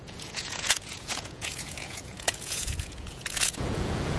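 Small knife cutting through sundae (Korean blood sausage) on a wooden cutting board: a run of crisp clicks and crunches as the blade chops through the sausage and taps the board. About three and a half seconds in, the clicks stop and a steady rushing noise takes over.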